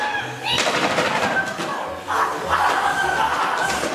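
Voices of young stage actors, with a sharp knock about half a second in.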